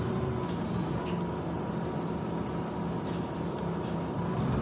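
Scania CityWide LF 18 articulated bus's natural-gas engine running low and steady, heard from inside the cabin, with a thin steady whine over it. Near the end the engine note starts to build as the bus pulls away.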